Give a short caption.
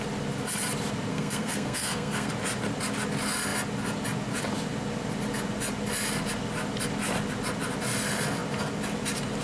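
Palomino Blackwing 811 graphite pencil scratching faintly on paper in many short strokes as numerals are drawn and outlined.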